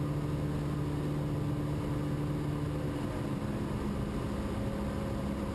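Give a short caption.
Cessna 172 Skyhawk's piston engine and propeller droning steadily, heard from inside the cockpit.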